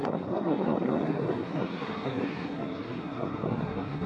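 Lockheed Martin F-35B's single Pratt & Whitney F135 turbofan running as the jet rolls along the runway: a steady, dense jet noise that eases slightly about halfway through.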